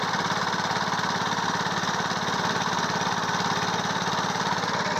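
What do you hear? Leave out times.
Boat's small engine running steadily at constant speed, with a fast, even firing beat.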